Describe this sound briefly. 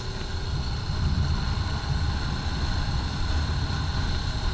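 Motorcycle engine running steadily under load while the bike climbs a steep road, with wind rumbling on the bike-mounted camera's microphone.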